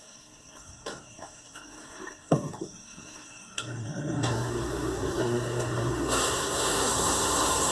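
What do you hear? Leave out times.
A few light knocks.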